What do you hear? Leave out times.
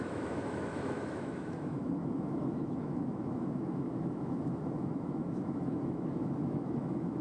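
Boeing 737 cabin noise in flight: the steady rush of engines and airflow.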